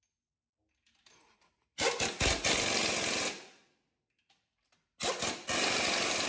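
Pneumatic impact wrench driving the lug nuts on a truck wheel, in two runs: one about one and a half seconds in and one about four and a half seconds in. Each run opens with a few quick blips of the trigger, then hammers steadily for about a second and a half and cuts off suddenly.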